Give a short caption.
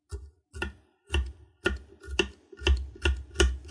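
Chef's knife chopping an onion on a wooden cutting board.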